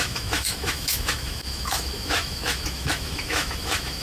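Close-up crunchy chewing of crisp vegetables: irregular crisp crunches, about two to three a second.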